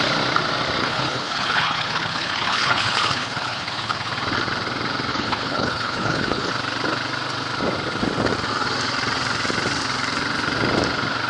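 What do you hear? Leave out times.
ATV engine running on a dirt trail ride.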